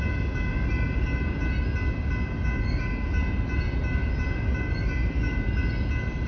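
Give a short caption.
Double-stack intermodal freight train rolling steadily past, a continuous low rumble of wheels and cars on the rails. A steady high ringing tone sounds over it the whole time.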